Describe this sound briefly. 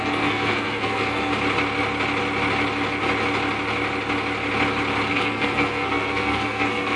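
Semi truck's Caterpillar diesel engine idling steadily, which the owner puts down to bad injectors.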